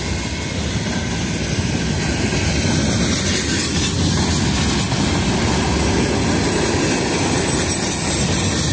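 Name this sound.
freight train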